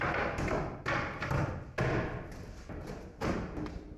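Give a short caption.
Long wooden bread peel knocking and scraping against the mouth and floor of a brick bread oven as loaves are loaded: a run of about nine sudden wooden thumps and scrapes.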